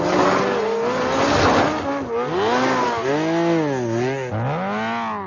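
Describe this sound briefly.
Sport motorcycle engines revving hard and easing off again and again as a film motorcycle chase's soundtrack: long climbing revs and quick rising-and-falling swoops in pitch. A few sudden sharp noises are heard between them.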